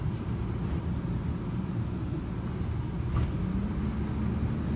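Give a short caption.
Transit bus engine and road noise heard from inside the passenger cabin.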